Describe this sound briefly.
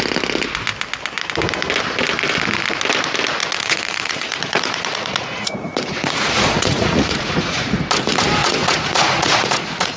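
Blank-firing rifles and machine guns in continuous battle fire: rapid bursts and scattered single shots overlapping.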